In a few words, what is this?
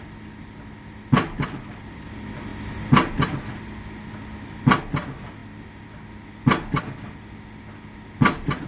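pile driver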